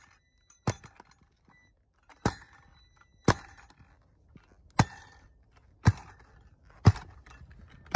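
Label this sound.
reciprocating saw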